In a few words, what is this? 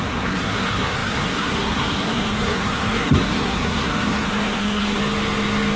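hum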